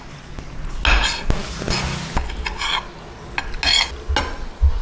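Metal spoon and fork scraping and clinking against a plate of rice while eating: several short scrapes and clinks a second or so apart.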